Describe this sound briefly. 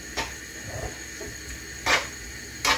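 Metal spoon stirring a thick cream and cheese sauce in a non-stick frying pan, with irregular soft scrapes and taps against the pan.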